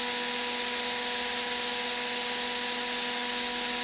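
3D printer running, a steady fan hum with a few steady whining tones, as it extrudes filament from the nozzle.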